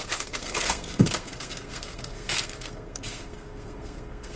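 Foil wrapper of a Topps Stadium Club baseball card pack being torn open and crinkled, with a single thump about a second in.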